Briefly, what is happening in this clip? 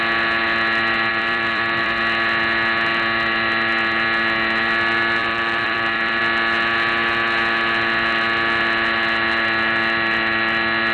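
Small electric motor and propeller of a HobbyZone Champ RC airplane in flight, a loud steady whine that holds one pitch, picked up close from a keychain camera mounted on the airframe.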